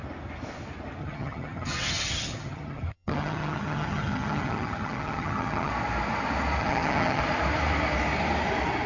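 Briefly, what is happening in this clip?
Vintage diesel buses running and pulling away, the engine note rising and falling with load, broken by several short sharp hisses of air brakes being released.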